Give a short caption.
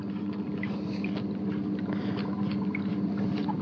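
Steady hum of a fishing kayak's electric drive motor while trolling, two low tones held evenly, with faint scattered small ticks over it.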